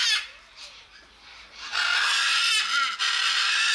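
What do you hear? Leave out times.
Macaw parrot giving two long, harsh calls.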